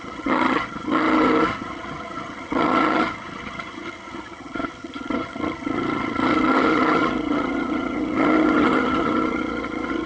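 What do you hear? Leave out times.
Single-cylinder 250 cc dual-sport motorcycle running at low speed on a rough dirt trail, heard from on the bike.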